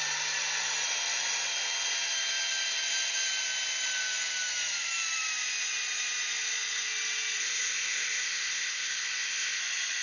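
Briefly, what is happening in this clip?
Aoki Seiki high-speed precision drill press with an 80 W stepless-speed motor, running with a whine of several tones.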